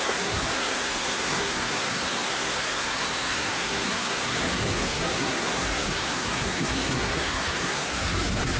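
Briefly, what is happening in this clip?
Heavy rain falling steadily.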